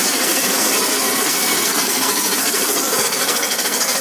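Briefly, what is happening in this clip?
Small electric motors of battery-powered toy trains buzzing, with their plastic wheels rattling fast along plastic track as two trains pass each other.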